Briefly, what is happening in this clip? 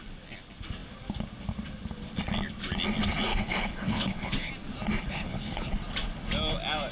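Small mine tour train cars rolling and clattering over the rails.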